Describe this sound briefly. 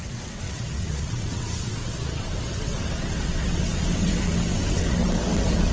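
A motor vehicle's engine running, a low hum that grows steadily louder.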